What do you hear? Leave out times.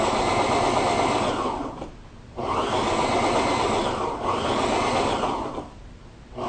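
Sewing machine stitching a foam-backed vinyl upholstery panel.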